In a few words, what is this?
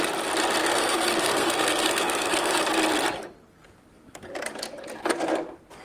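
sewing machine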